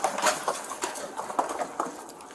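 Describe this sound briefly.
Close rustling with irregular knocks and clicks as gloved hands and gear move through clutter against a body-worn camera.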